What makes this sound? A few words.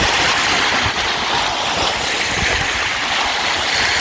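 sea waves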